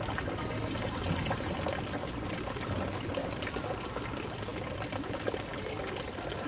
Gars am Kamp, Österreich - village well
Niederösterreich, Österreich